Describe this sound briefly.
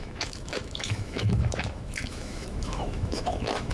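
A person eating spicy pork trotters and noodles right at the microphone.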